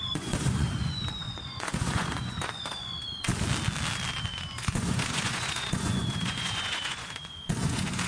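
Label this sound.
fireworks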